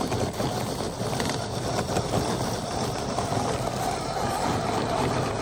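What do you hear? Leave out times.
ZP 1007 RC rock crawler's electric motor and geared drivetrain whirring as its tyres scrape and crunch over loose rocks and gravel. The sound drops out briefly several times.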